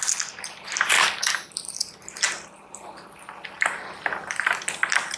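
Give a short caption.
A silver Bengal cat biting and chewing a hard strip of dried cod: a fast, irregular run of crisp crunches and cracks with brief pauses between bouts of chewing.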